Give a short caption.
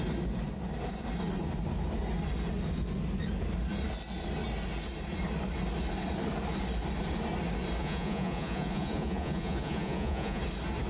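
Freight train cars (tank cars and covered hoppers) rolling past close by, heard from inside a car: a steady rumble of wheels on rail.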